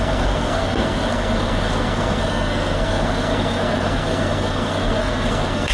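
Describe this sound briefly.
Steady background hum and hiss of room tone.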